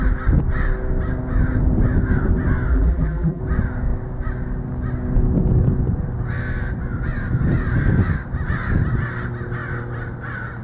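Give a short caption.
A large flock of American crows cawing, many calls overlapping without pause.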